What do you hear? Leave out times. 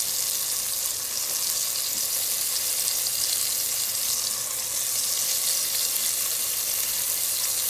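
Flour-dredged veal pieces frying in hot olive oil in a Dutch oven: a steady, even sizzle.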